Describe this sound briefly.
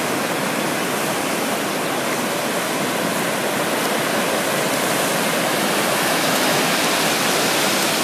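Ocean surf washing onto a beach.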